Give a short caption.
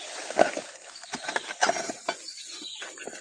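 Grass blades rustling and brushing close by, with irregular light knocks and clicks as a slatted wooden fish box is handled and opened.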